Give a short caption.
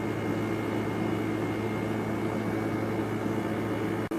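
110-volt window air conditioner running full blast, a steady rush of fan and compressor noise with a low hum.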